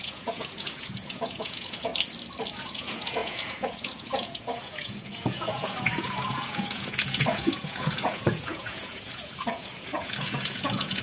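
Tap water running into a sink basin and splashing over plucked chicken carcasses as hands rinse and rub them, with many small wet splashes and slaps.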